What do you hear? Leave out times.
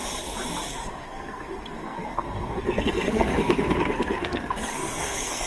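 Scuba diver breathing through a regulator underwater.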